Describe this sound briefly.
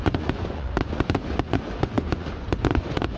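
Professional fireworks display.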